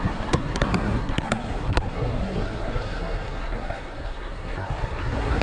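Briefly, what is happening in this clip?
Wind rushing over the microphone and tyre and road noise from a Moonster Evo 3 electric motorbike riding through town traffic, with a few sharp clicks and faint rising whines as it pulls away.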